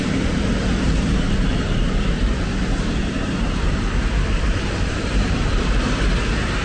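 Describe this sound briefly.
Steady traffic on a rain-wet road: a constant hiss of tyres on wet asphalt under a low rumble of engines.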